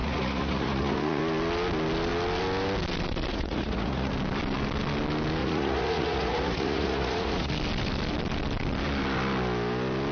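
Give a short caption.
Loud on-board sound of a 250 cc four-stroke racing kart engine at speed. Its pitch climbs and falls over and over as the throttle opens and closes through the corners.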